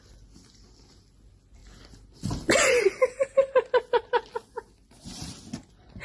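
An animal's rapid run of about ten short, high-pitched calls, about five a second, starting suddenly about two and a half seconds in and stopping just under two seconds later.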